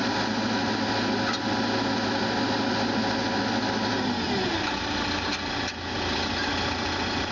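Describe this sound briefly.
2013 Terex TLB840 backhoe loader's diesel engine running as the machine manoeuvres.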